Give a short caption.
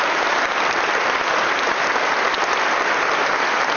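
Audience applauding, a steady, unbroken round of clapping.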